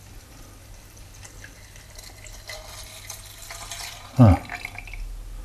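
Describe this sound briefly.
Spirit alcohol poured from a bottle onto menthol crystals in a 250 ml glass Erlenmeyer flask: a light, uneven trickle and splash.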